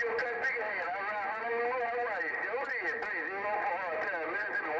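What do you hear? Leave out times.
Voices of distant stations coming in over a President HR2510 radio's speaker on 27.085 MHz (CB channel 11), sounding thin and narrow, with a hiss of static, and too garbled to make out.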